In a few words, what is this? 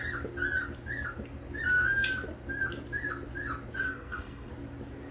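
puppy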